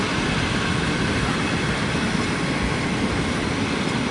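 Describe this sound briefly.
Passenger coaches rolling slowly on the rails during shunting.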